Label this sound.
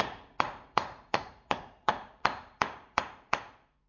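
hammer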